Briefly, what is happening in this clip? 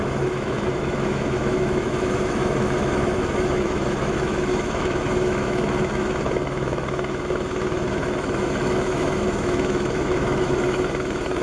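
Helibras AS350 Esquilo single-turbine helicopter hovering overhead on a long line, its turbine and rotor running in a steady drone with a constant tone and fast rotor pulsing.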